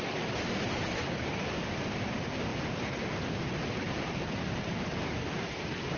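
Steady, even rush of fast-flowing mountain water, with no breaks or changes.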